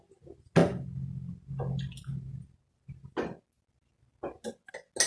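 A spoon stirring thick carapulcra (dried-potato stew) in a steel pot, with wet squelching and scraping. About a second in there is a sharp knock, followed by a low hum lasting about two seconds. Short spoon scrapes and clinks come near the end.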